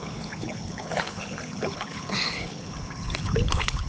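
Shallow river water splashing and sloshing close to the microphone, with scattered small clicks and knocks.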